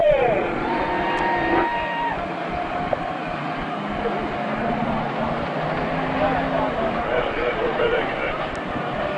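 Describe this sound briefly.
A Chevrolet pickup's 350 V8 running as the truck drives into a mud pit and bogs down, stuck nose-first in the mud.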